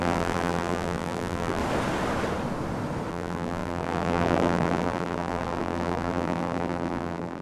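Surf washing onto a beach, a steady rush that swells and eases a few times and fades out near the end.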